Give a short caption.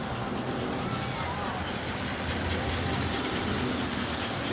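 S gauge model trains running on the layout track: a steady rumble of wheels and motors, with the chatter of people in the hall.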